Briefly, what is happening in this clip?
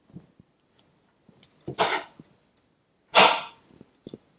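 Kitchen knife cutting through a lemon onto a wooden chopping board: a few short, irregular slicing and knocking strokes.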